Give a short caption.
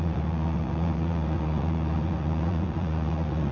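A John Deere 50G compact excavator's diesel engine running with a steady, even hum as the machine lifts a load with its arm.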